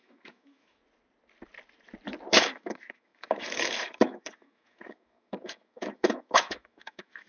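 A pink plastic bead organiser box handled and set down on a foam mat, with a loud knock and a scraping stretch, then a run of sharp plastic clicks as its latches are snapped open.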